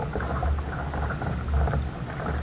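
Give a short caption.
Paddling a Caiman 100 sit-on-top kayak: double-bladed paddle strokes dipping into the sea, with water splashing and slapping against the hull as an irregular run of splashes and knocks.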